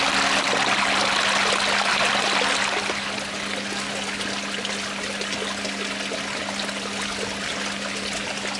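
Water pouring and splashing down a cement fountain spillway into a fish pond, a steady rushing that settles to a softer flow about two and a half seconds in.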